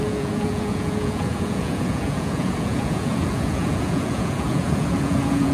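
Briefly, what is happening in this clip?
Rain-swollen mountain stream rushing over rocks and small rapids: a steady rush of water.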